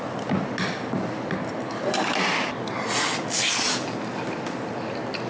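A wooden spoon clicks a few times against a ceramic bowl while rice is mixed. Then come two breathy blows of air, about two and three seconds in, as someone blows on a spoonful of hot rice before eating it.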